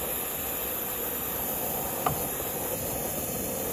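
Gas brazing torch flame hissing steadily as it heats a copper refrigerant line joint with the brazing rod held in, with a single brief click about two seconds in.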